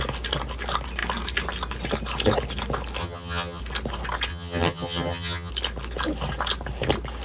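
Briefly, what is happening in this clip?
Boston Terrier mother licking and nibbling at her newborn puppy: quick, irregular wet smacking and clicking sounds, with a steady low hum underneath.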